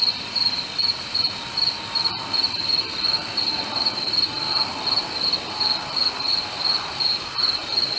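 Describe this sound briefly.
Night insects, crickets, chirping in a steady, evenly pulsing high-pitched rhythm.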